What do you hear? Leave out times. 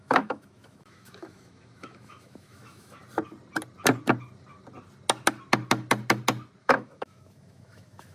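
Repeated sharp wooden knocks and taps, coming in quick runs of several strokes with short pauses between.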